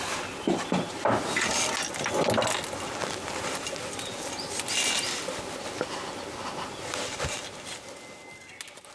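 Irregular light knocks, clicks and rustling, the loudest knock about a second in, fading out near the end.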